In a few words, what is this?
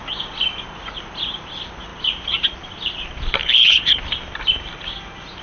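house sparrow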